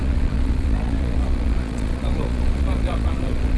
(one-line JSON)
{"title": "Chiang Kai-Shek Memorial Hall - Sound Test", "date": "2013-08-16 18:39:00", "description": "Sound Test, Sony PCM D50 + Soundman OKM II", "latitude": "25.04", "longitude": "121.52", "altitude": "8", "timezone": "Asia/Taipei"}